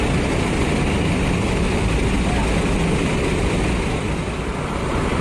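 Busy bus terminal ambience: a steady rumble of buses and traffic with people's voices in the background.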